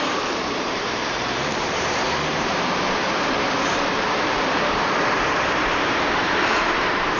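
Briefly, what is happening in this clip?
Street ambience.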